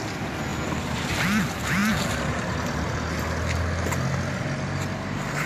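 Street background with a vehicle engine running low and steady through the middle and latter part, and two short voice sounds from someone off-mic about one and a half seconds in.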